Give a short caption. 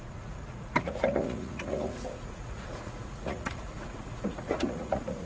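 Spark plug wire boots being pulled off a 1997 Nissan pickup's 2.4-litre engine: a few small clicks and snaps as the wires come free, two of them sharper.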